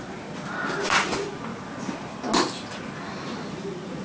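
Two sharp clicks, about a second and a half apart, against a quiet background.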